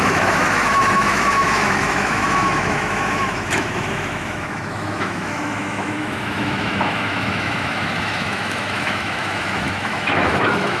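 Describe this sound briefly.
Diesel engine of an old loaded Mitsubishi dump truck running at low speed, with a few sharp knocks at intervals.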